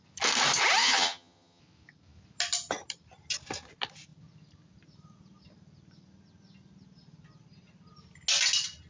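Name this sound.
power drill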